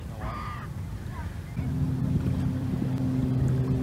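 A crow caws once, briefly, about half a second in. From about two seconds in, a low, steady hum sets in and is louder than the call.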